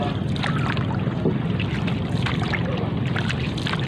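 Paddle strokes from a small paddled boat: the blade dipping and pulling through the water with light splashes and a few soft knocks, over a steady low rush of wind.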